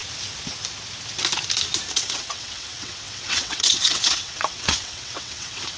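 A harvesting chisel (dodos) on a long pole cutting into the base of oil palm fronds, giving clusters of sharp crackling snaps about one and a half seconds in and again about four seconds in. A single sharp knock about five seconds in is the loudest sound.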